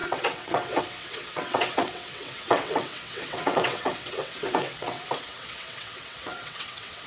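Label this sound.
frying food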